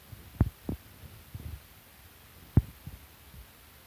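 Low, short knocks in two pairs, each pair about a third of a second apart: the wheels of a Thameslink Class 700 train passing over rail joints, heard inside the carriage.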